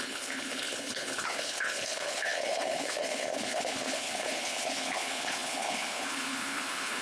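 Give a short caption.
A fizzy drink is poured in a steady stream into a glass jug over sliced peaches, foaming up with a continuous crackling fizz of bursting bubbles.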